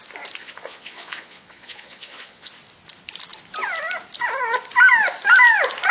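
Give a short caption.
Litter of 22-day-old puppies eating gruel from a bowl at their first solid feed: wet lapping and smacking clicks.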